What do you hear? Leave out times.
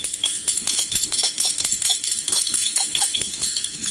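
A stirring rod rapidly clinking against the sides of a glass dish as a cold-cream emulsion (oil phase into water phase) is stirred vigorously. Two spells of fast clicking.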